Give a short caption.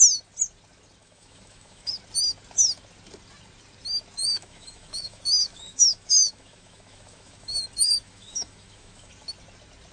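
Red canary chick cheeping: short, high chirps in quick runs of several, repeated with brief pauses between runs.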